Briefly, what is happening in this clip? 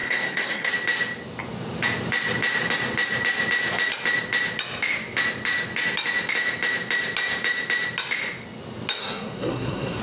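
Blacksmith's hammer striking steel on an anvil.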